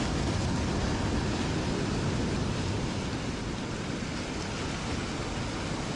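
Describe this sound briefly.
Rough sea surf breaking and washing over rocks in a steady roar of noise, with wind buffeting the microphone.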